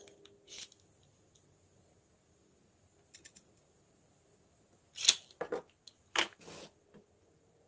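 Small handling sounds of marking out a Douglas fir block: pen strokes scratching on the wood and a tape measure and steel rule being handled on the bench. The loudest part is a cluster of sharp clicks and scrapes about four and a half to six and a half seconds in.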